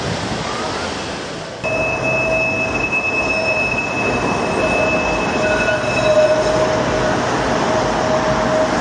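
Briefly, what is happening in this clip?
Tram running along street track toward and past the listener, with a rumble and steady high-pitched wheel squeals and whines.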